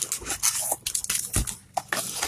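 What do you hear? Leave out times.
Cardboard trading-card box being torn open and its contents pulled out by hand: crinkling and tearing of packaging with a quick run of irregular sharp clicks and snaps.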